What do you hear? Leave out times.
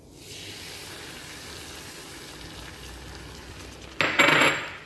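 Melted butter poured into a pan of toasted flour mixture, with a steady low sizzle.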